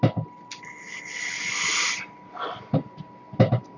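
A long drag on a vape mod: an airy hiss of breath drawn through the atomizer for about a second and a half, then short breathy sounds as the vapour is let out.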